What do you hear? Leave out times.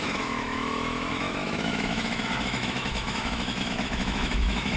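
KTM dirt bike engine heard from the rider's helmet camera while riding slowly over rough dirt, the revs rising and falling. A few sharp low thumps come through along the way.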